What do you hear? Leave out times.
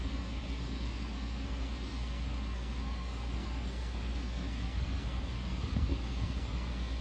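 Steady low rumble of a ship's engine heard from on deck, with wind buffeting the microphone.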